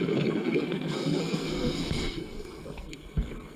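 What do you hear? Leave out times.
Scuba diver breathing through a regulator underwater.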